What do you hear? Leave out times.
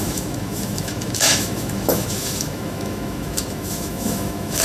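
Hands working on an opened Acer TravelMate P214-53 laptop while the display is separated from the base: scattered sharp clicks and light knocks of its plastic and metal parts, about a dozen.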